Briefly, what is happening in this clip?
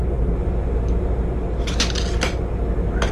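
Light clicks and clinks of hand tools and metal engine parts being handled.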